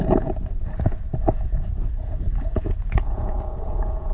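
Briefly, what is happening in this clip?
Muffled underwater sound from a camera held under murky river water.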